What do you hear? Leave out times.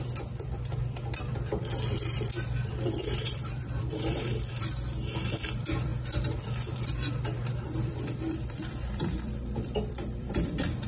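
Irregular light clicks and taps of a metal utensil being worked at a kitchen counter, over a steady low hum.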